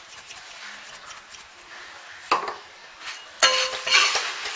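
Steel spoon stirring and scraping dry-roasted puffed rice in a metal kadai. There are faint light clicks at first and a single knock about halfway, then loud scraping and rustling with metal clinks from a little past three and a half seconds.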